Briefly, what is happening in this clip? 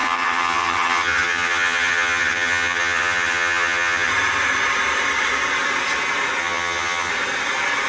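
Agaro cordless air duster used as a blower, running steadily with an even hiss as it pushes air through its nozzle into the valve of an inflatable paddling pool.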